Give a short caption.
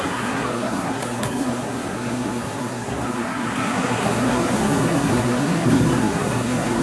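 Strong wind roaring over the microphone in the gusts ahead of a large tornado.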